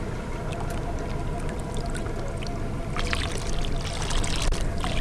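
Water pouring from a plastic water bottle and splashing onto the sea surface, getting stronger past the middle.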